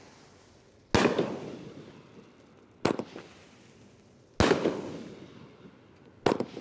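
A 12-shot 500-gram consumer firework cake firing, with five sharp bangs about one and a half to two seconds apart. Each bang is followed by a fading rumble.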